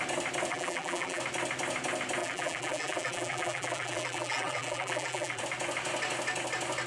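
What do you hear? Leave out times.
Live-steam model traction engine of the "Minnie" type running under steam, with a fast, even mechanical clatter from its cylinder and motion.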